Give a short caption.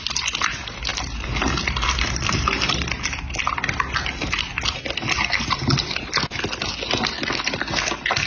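A dog chewing raw meat with its mouth open: a steady run of wet smacking and crunching chews.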